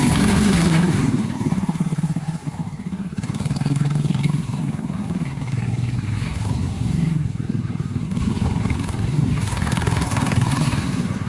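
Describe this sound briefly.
Small Honda engine on a go-kart running.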